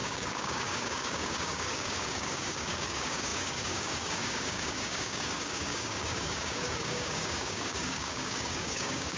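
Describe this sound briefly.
Steady rain falling.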